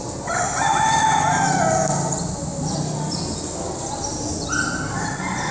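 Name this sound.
rooster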